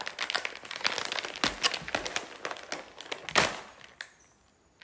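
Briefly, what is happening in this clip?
Food packet crinkling and crackling as it is handled: irregular rustles and clicks.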